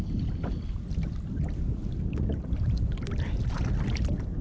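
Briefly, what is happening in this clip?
Wind buffeting the microphone as a heavy, steady rumble, with water lapping and slapping against a plastic kayak hull and scattered light knocks and splashes.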